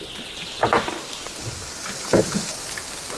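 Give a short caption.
Hard plastic storage box being opened and rummaged through.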